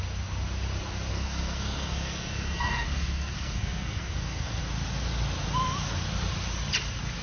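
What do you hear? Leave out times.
Steady low rumble of wind buffeting the microphone, with a few faint short chirps and light clicks over it.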